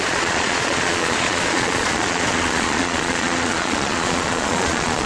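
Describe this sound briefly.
A small creek running steadily, an even rush of flowing water.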